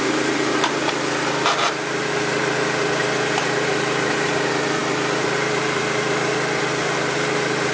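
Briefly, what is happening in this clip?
Steady mechanical drone of a RamAir dryer-vent cleaning system running, its air-driven hose working inside a lint-filled dryer vent.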